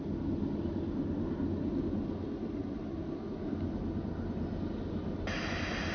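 A low, steady distant rumble. Near the end a band of radio static cuts in suddenly, as a scanner's squelch opens ahead of a transmission.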